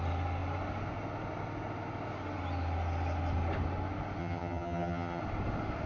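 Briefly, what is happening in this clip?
Hitachi Zaxis hydraulic excavator's diesel engine running steadily under working load as the machine digs. Its low drone swells and eases as the load changes.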